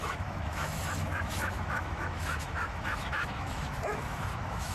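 Belgian Malinois whimpering in a run of short high whines, about three a second, then one louder whine that falls in pitch about four seconds in.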